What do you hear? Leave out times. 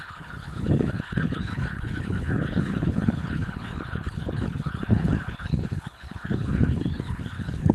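A large flock of geese calling in flight: many overlapping honks at once.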